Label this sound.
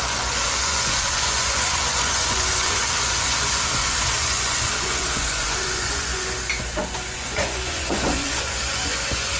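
frying food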